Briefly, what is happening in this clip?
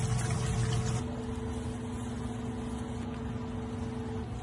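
Deep fryer oil sizzling around a battered onion over a steady low drone of kitchen machinery.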